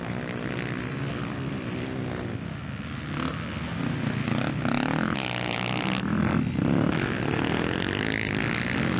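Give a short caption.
Motocross dirt bike engines revving hard, the pitch repeatedly rising and falling as the throttle opens and closes; several bikes pass in turn.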